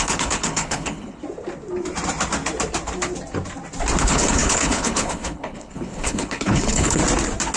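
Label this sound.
pigeon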